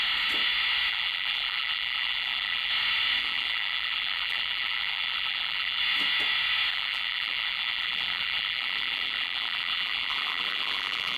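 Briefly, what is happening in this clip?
Märklin model train rolling along the layout track.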